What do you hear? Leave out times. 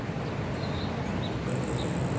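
Steady low background hum, with a few faint high chirps.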